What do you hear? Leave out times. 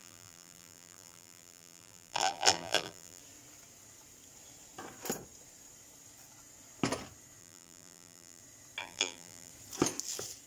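Stainless steel pots and their glass lids clinking and knocking on a kitchen stovetop as they are handled: a series of separate knocks.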